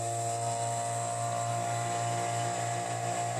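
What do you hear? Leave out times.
Electric rotary vacuum pump running steadily, pulling a vacuum former's silicone membrane down over a Kydex sheet on a holster mould.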